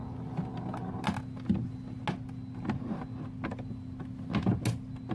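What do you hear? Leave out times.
Plastic keyboard case being pried open with a thin tool: scattered sharp clicks and snaps as the tool works at the case's plastic clips.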